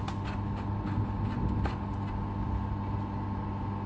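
Black plastic filler cap being screwed onto the water tank's inlet, giving a few light clicks in the first two seconds. Under it runs a steady machine hum.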